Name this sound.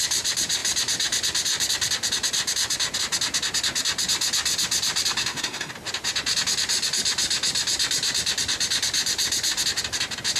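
marker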